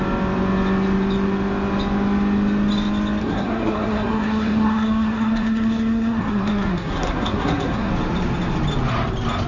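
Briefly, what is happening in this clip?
Renault Clio Sport 182's 2.0-litre four-cylinder engine heard from inside the race car under hard acceleration.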